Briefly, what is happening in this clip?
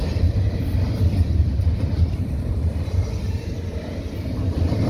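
Double-stack container train of articulated well cars passing, its steel wheels rumbling steadily on the rails.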